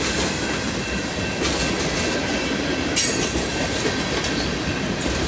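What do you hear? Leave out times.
Freight train cars rolling past at close range: a steady rumble of steel wheels on the rails, with high-pitched wheel squeals breaking in several times.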